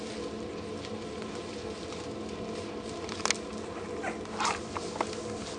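Two-week-old English bulldog puppies giving a few brief squeaks from about halfway through, mixed with several short sharp clicks, over a steady low hum.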